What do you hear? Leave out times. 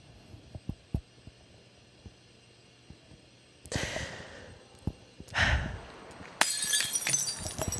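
A few faint clicks.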